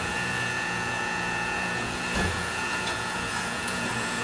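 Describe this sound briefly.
Hunter Revolution tire changer running its automatic demount cycle: its drive motors whir steadily as the tool head works the tire bead off the rim, with a few light clicks and knocks along the way.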